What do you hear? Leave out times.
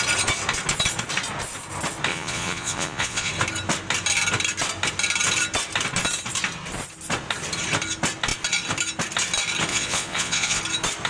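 Stirrup bending machine running as it bends steel wire into stirrups: a steady machine hum under a dense, continuous metallic clinking and clatter.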